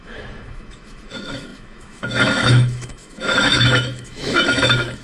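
Steel head of a Galion 125 crane's hydraulic ram being screwed by hand onto the threaded cylinder barrel: metal threads scraping and rasping in three strokes a little under a second apart, starting about one and a half seconds in. The threads are loose enough that the head wobbles a little as it turns.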